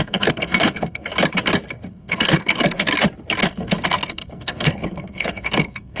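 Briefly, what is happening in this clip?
Small plastic parts of a toy side-loading garbage truck and its bins clicking and rattling as they are handled, in bursts of rapid clicks.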